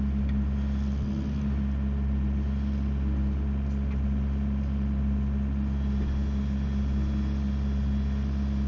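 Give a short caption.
Excavator's diesel engine running steadily, heard from inside the cab.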